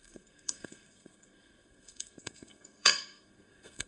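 A metal fork clinking and scraping against a stainless steel bowl while mixing ground chicken, in light scattered ticks, with one louder ringing clink about three seconds in.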